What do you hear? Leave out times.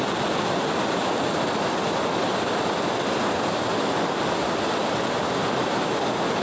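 Shallow river water rushing over rocks, a steady even rush.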